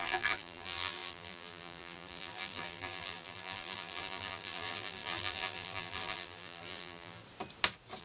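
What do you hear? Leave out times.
Cotton swab scrubbing old grease that has hardened into a crust off a small tonearm part.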